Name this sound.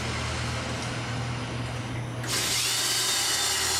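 cordless drill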